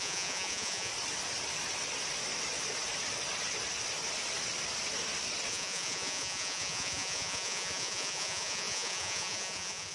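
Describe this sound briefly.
Artificial waterfall pouring and splashing over sculpted rock.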